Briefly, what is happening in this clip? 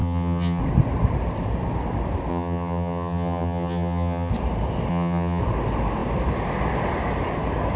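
Steady low rumble and hum of outdoor background noise.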